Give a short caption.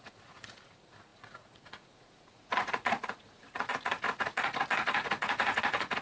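Rapid light clicking and rattling, like handled bucket gear.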